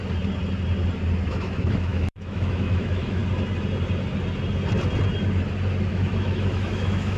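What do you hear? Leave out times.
Steady engine and road noise heard from inside a moving taxi's cabin.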